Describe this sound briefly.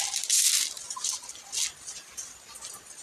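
Dried green coffee beans rustling and scraping as hands sweep and spread them across a woven bamboo tray, in a few short swishes.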